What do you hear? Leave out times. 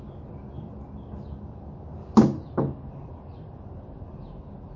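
Pruning secateurs handled at a wooden table.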